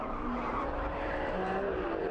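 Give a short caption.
Ferrari Enzo's V12 engine revving hard through the gears, its pitch climbing and dropping back at each upshift.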